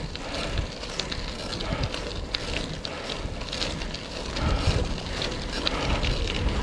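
Bicycle tyres rolling over gravel, a steady crunch with many small stones ticking and popping, with wind rumbling on the microphone.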